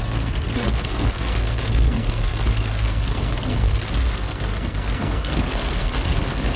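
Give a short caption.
Heavy rain pattering on a car's windscreen and roof, heard from inside the cabin. Under it runs a steady low rumble of the car moving in traffic.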